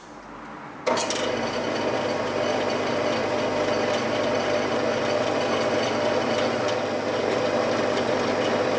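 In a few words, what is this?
lathe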